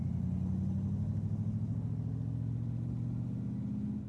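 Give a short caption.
1974 Corvette Stingray's V8 engine running as the car cruises, heard from the open cockpit with no top on.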